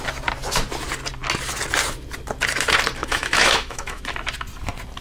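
Packaging crinkling and rustling, with light clicks and knocks from a plastic tool case as it is opened and a machinist square is taken out of its wrapping.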